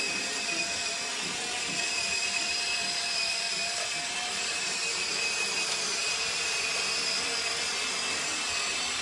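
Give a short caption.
Electric drive motors and gearboxes of an RC-converted Bruder CAT D11 toy bulldozer, whining steadily at a high pitch as it drives.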